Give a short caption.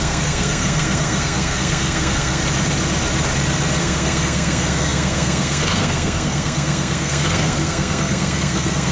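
Chevy 350 small-block V8 starting from cold after sitting about eight months.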